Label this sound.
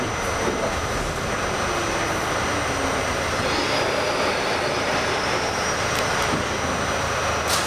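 subway train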